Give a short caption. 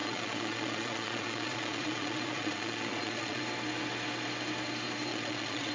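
South Bend 13-inch lathe running steadily while a carbide-insert boring bar takes a light internal cut in the bore of the tailstock ram: a continuous hum with a high whine over the cutting noise. The cut is about 25 thousandths deep, the depth it can take without chattering.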